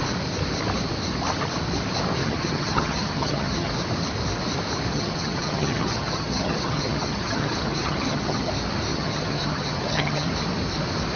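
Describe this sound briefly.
Steady rush of a rocky mountain stream with insects buzzing, a constant high drone with an even pulse, and a few faint knocks.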